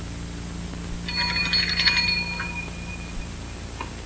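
An electric bell rings once in a rapid, continuous burst of about a second and a half, starting about a second in. Steady hiss and hum from an old film soundtrack run underneath.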